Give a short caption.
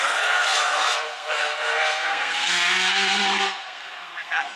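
Ferrari 488 Challenge Evo race car's twin-turbo V8 at racing speed, revs repeatedly climbing and dropping through gear changes and braking for chicanes.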